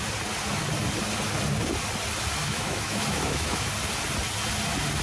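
Pontoon boat under way: its Yamaha outboard motor running steadily, with water churning in the wake and wind buffeting the microphone.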